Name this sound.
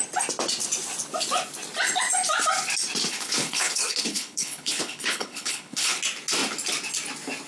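dog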